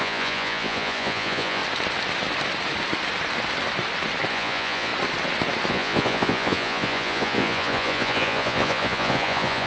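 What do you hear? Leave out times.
Steady rain falling, a continuous hiss of drops.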